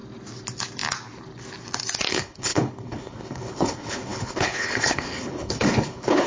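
Foil wrapper of a trading-card booster pack being torn open by hand, in a string of short rips and crinkles.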